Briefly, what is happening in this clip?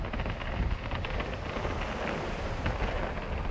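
Cannondale mountain bike ridden fast over a rocky trail: a steady rumble of tyres on rock and gravel, with constant clattering and knocks from the bike, and wind buffeting the microphone.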